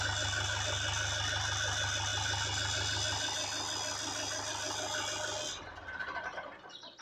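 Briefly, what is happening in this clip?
Tractor engine running steadily, inflating a giant balloon through a hose on its exhaust, with a steady low hum.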